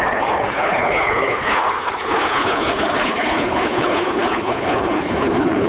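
Jet noise from a formation of eight KAI T-50 Golden Eagle trainers passing overhead, each powered by a single General Electric F404 turbofan: a steady, loud rush. A high whine drops slightly in pitch about half a second in.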